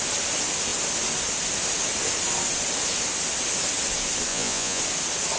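Steady rushing hiss of flowing stream water, even throughout and strongest in the high range.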